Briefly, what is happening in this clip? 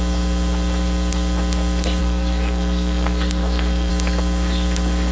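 Low steady mains hum, with a few faint scattered clicks from a hand splining tool's roller wheel pressing spline into a screen frame's groove.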